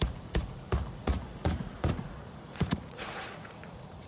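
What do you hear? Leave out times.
Claw hammer driving roofing nails into asphalt ridge cap shingles.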